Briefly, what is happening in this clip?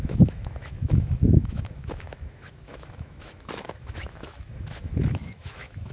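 Footsteps crunching over loose, broken rock on a stony slope, with small stones clicking and shifting underfoot at an uneven walking pace.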